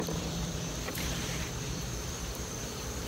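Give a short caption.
Steady high-pitched chirring of insects in the background over a faint low rumble.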